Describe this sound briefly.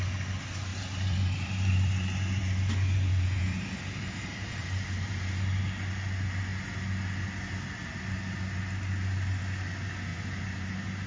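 Rice combine harvester running as it cuts standing rice: a steady low engine drone that swells and eases in level as the machine works along the crop.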